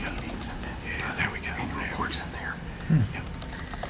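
Low, murmured speech in a meeting room with light clicking of a computer keyboard, while a web page is loading.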